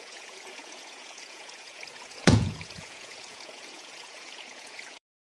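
Steady trickling of water in an aquarium, with one loud thump about two and a half seconds in. The sound cuts off abruptly near the end.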